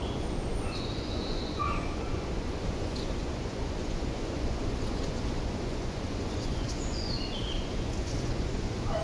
Soundscapes > Nature
dog, birds and forest ambience